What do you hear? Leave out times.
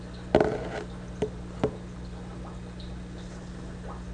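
Steady low electrical hum.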